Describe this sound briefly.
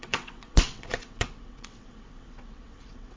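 A Cherry G80-11900 mechanical keyboard being handled.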